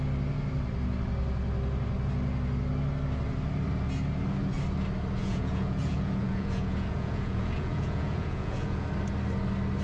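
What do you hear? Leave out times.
Tractor engine running steadily under load while pulling a harrow, heard from inside the cab.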